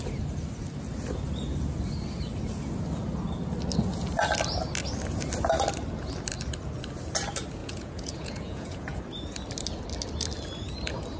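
Cat crunching dry kibble from a plastic dish: a run of small crunchy clicks, with two sharper knocks about a second apart near the middle.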